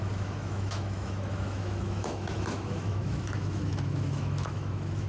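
Hands slapping and patting bread dough flat on a floured steel counter: several sharp slaps at uneven intervals over a steady low machine drone.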